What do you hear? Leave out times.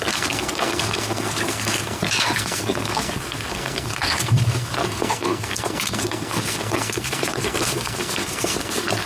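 Four-week-old golden retriever puppies suckling at their mother: a continual patter of small wet smacks and clicks from many mouths working at once.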